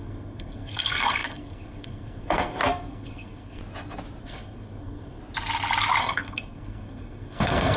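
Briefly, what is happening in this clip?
Cooking sounds of breaded prawns: soft clicks and handling over a steady hum.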